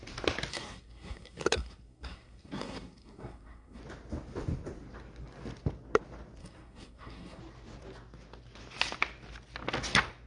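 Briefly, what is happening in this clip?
Sheets of drawing paper rustling and crinkling as they are handled.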